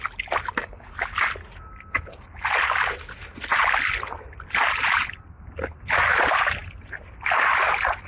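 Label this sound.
footsteps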